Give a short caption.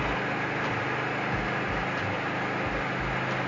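A mini multi-function rice huller-polisher (820 Pro) running steadily under load, milling paddy. There is a constant motor hum and the dense rushing rattle of grain passing through the rollers, with rice streaming from the outlet and bran blown into the sack.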